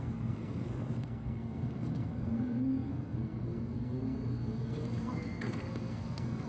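A steady mechanical hum, likely an engine, with a tone that rises slowly in pitch over a few seconds. A few light clicks sound over it.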